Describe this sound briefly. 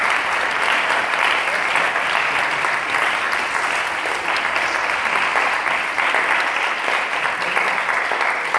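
A concert audience applauding steadily.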